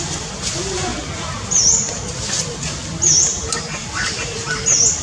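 An animal's short, high-pitched chirps, each a quick down-and-up sweep, repeated four times about one to two seconds apart, over steady outdoor background noise, with a single sharp click a little after the middle.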